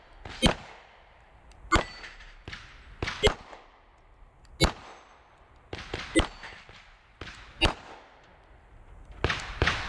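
Beretta 92 9mm pistol fired one-handed (weak hand only) at a steel plate rack. About eight single shots come at a slow, uneven pace, roughly one every one and a half seconds, as the shooter aims each one carefully and misses often.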